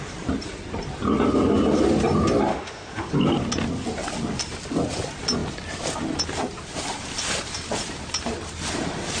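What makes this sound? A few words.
goat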